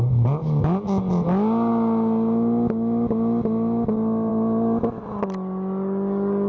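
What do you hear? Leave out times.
Renault Clio RS1's four-cylinder engine through a de-catted Group N exhaust.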